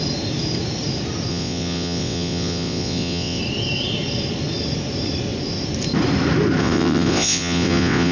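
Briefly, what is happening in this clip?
Golf club striking a ball.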